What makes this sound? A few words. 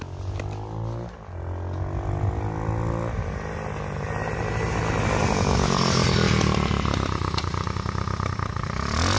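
scooter engine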